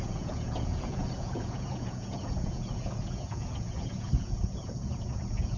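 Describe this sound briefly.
Small boat's motor running steadily under a low rumble of wind on the microphone.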